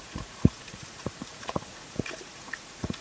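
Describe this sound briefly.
Irregular muffled knocks and clicks heard underwater.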